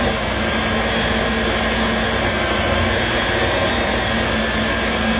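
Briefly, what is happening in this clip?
Stand mixer motor switched on and running steadily with a constant hum, driving a pasta roller attachment as a sheet of fresh egg pasta dough is fed through it.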